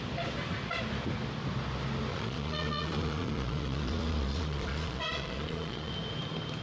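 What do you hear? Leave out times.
Road traffic.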